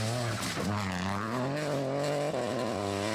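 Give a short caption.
Rally cars at full throttle on a gravel stage, their engines revving up and dropping back again and again as they change gear and slide through the bends.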